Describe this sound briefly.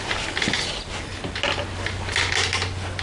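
Scattered light clicks and knocks of hands handling tools and parts at the engine, a handful of sharp taps over a faint steady low hum.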